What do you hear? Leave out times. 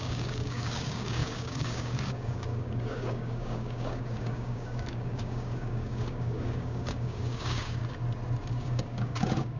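Sandwich making at a fast-food counter: a steady low machine hum throughout.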